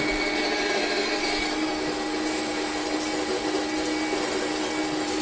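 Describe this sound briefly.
Fellow Opus 40 mm conical burr grinder grinding a 16 g dose of coffee beans.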